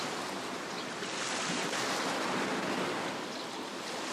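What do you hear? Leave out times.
Waves washing onto a coral reef shore.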